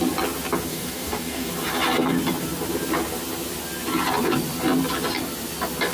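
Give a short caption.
Scattered, irregular light clicks and knocks.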